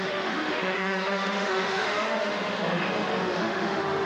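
Engines of several off-road race trucks running hard together as a pack races past on a dirt track, their overlapping engine notes continuous and loud.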